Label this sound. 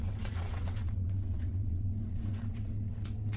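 plastic bag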